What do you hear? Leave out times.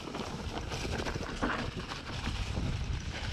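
Wind buffeting an action-camera microphone, over the rumble and scattered knocks of a vehicle riding over a rocky, gravelly track.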